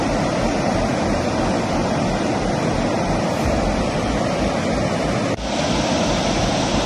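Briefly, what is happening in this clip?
A steady rushing noise, with the sound of flowing water.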